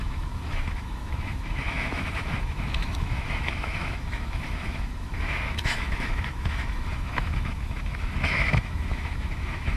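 Wind buffeting the camera microphone as a steady low rumble, with brief hissy rustles about two, five and a half, and eight and a half seconds in.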